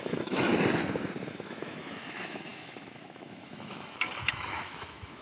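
Skis sliding and scraping over packed snow, a rough noise that swells about half a second in, with two sharp clicks about four and a half seconds in.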